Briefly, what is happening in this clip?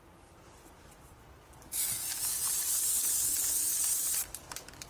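Aerosol spray-paint can hissing in five bursts with pauses between.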